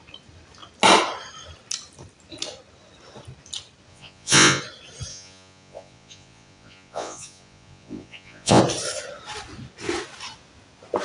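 Eating sounds: chewing and small clicks of a meal of chicken and rice eaten by hand, with three louder sharp tableware clatters, about a second in, midway, and near the end.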